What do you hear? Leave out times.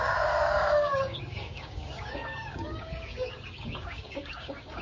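A flock of young chickens peeping and clucking continuously while they feed.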